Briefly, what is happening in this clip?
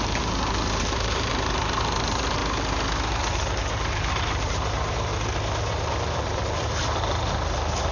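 A Scania OmniLink CL94UB city bus's diesel engine runs steadily at low revs, a constant even drone with traffic noise around it.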